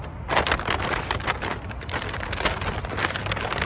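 Paper takeout bag crinkling and rustling as it is handled, a dense run of small crackles.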